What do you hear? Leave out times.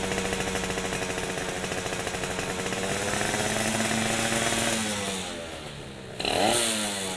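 Suzuki Satria 120 two-stroke single-cylinder engine, breathing through an aftermarket CMS underslung exhaust, idling and being revved in place.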